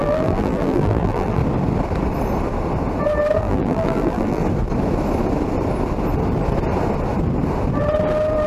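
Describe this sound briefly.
Steady, loud noise of hurricane wind and rain.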